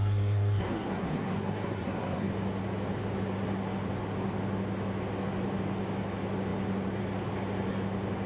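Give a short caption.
Steady drone of a KC-130J's turboprop engines and propellers heard inside the aircraft, with a strong low hum.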